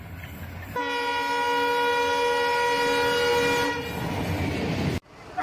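An Indian Railways diesel locomotive approaches with a rising rumble, then sounds its horn in one long, steady blast of about three seconds. After a sudden cut, a WAG-5 electric locomotive's horn starts near the end, with heavy rain falling.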